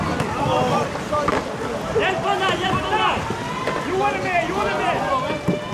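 Untranscribed voices calling out in the background, with a sharp knock about one and a half seconds in and a fainter one near the end.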